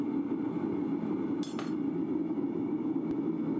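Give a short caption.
Gas forge burner running steadily, a dense low rush of flame.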